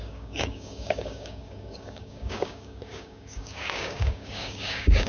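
A phone being handled right at its microphone: light rubbing and scattered clicks, with two soft thumps near the end.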